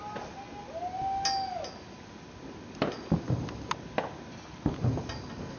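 Distant fireworks going off: several sharp bangs with low rumbling booms, the strongest about two and a half and four and a half seconds in. About half a second in, a one-second pitched wail rises slightly and falls away.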